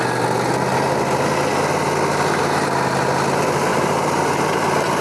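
Wood-Mizer LT40 portable sawmill's engine idling, with a steady, unchanging pitch.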